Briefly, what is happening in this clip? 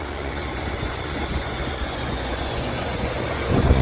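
Mercedes-Benz 450 SLC V8 idling steadily at operating temperature, not a cold start.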